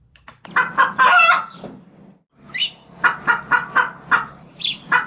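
Clucking animal calls: one call about half a second in, a quick run of about six short clucks in the middle, and a longer call near the end.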